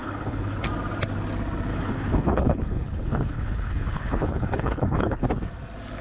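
An engine running steadily, with wind on the microphone and a few sharp knocks and rattles about half a second in.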